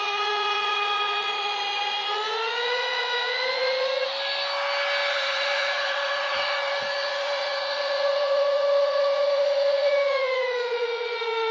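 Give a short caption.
Anesty trim router's motor running with a high whine that rises and falls in pitch as it routes the edge of a plywood board.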